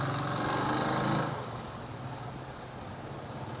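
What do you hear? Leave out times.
A motorcycle engine idling steadily, with people talking over it.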